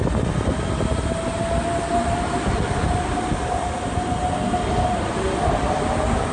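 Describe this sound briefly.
Keikyu 600-series electric train pulling out of the station.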